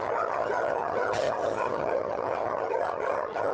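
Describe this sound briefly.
Many dogs barking and yelping at once, a continuous tangle of overlapping calls.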